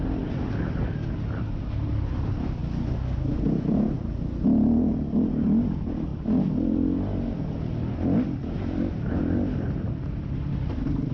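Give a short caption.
Yamaha YZ250F four-stroke single-cylinder dirt bike engine running at low trail speed.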